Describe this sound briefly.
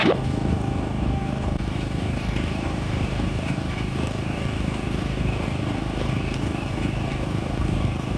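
A steady motor hum with a busy background.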